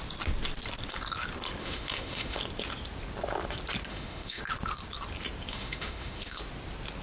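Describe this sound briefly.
Close-miked chewing of sauce-covered loaded fries with grilled onions, full of sharp, irregular wet mouth clicks and smacks.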